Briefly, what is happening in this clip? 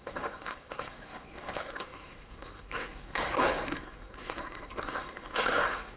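Packaging being handled and opened: irregular crinkling, rustling and tearing, in short uneven bursts.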